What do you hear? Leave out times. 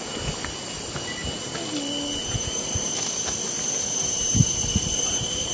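Steady, high-pitched chorus of rainforest insects, several constant tones held without a break, with scattered sharp clicks and snaps.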